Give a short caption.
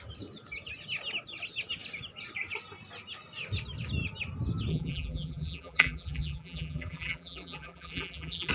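A flock of young chickens peeping almost without pause, with hens clucking among them, as they feed.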